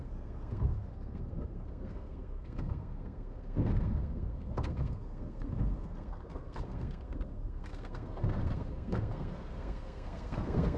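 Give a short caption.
Fishing boat at sea.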